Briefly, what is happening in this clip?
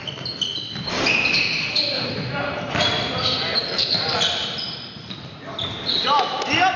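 Basketball game sounds in a gymnasium: a ball bouncing on the hardwood court amid players' unclear shouts and calls, echoing in the hall.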